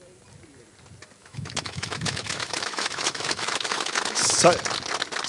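Crowd applauding. The clapping starts about one and a half seconds in and builds, after a quiet stretch with faint voices.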